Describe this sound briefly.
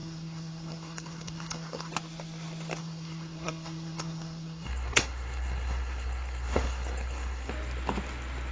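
Scissors snipping through packing tape and cardboard on a shipping box, with scattered sharp clicks and cardboard handling as the flaps are opened.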